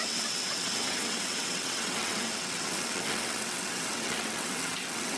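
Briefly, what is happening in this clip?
Steady, loud din of plastic molding machines running on a factory floor.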